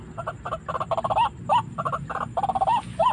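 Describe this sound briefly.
White-breasted waterhen calling.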